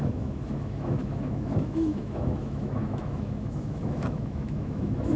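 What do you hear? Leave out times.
Motorboat running at speed: a steady engine hum under the rush of its wake and spray, with wind buffeting the microphone and a few sharp slaps of water against the hull.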